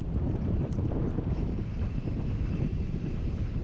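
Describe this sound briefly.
Wind buffeting the microphone over the noise of a Norco mountain bike's tyres running down a dirt trail, with scattered sharp rattles and clicks from the bike.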